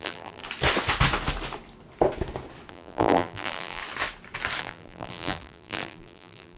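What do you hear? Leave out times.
Cardboard kit box and plastic packaging being handled: irregular rustling and crinkling of plastic wrap with short knocks of cardboard on the table as the box is opened and the wrapped canvas roll and bagged tools are taken out.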